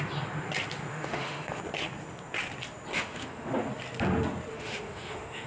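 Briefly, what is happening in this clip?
Footsteps on pavement together with knocks and rubs from a handheld phone being moved around.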